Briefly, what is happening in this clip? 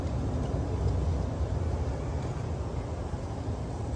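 Engine coolant being poured from a jug into the coolant reservoir, topping it up to full, over a steady low rumble.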